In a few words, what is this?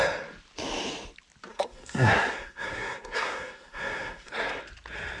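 breathing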